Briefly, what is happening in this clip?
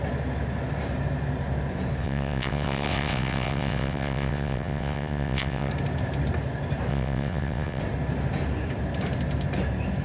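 A truck engine idling steadily, with short runs of ratchet-wrench clicks and a few sharp metal clicks as the mounting of a Firestone trailer air spring is tightened from underneath.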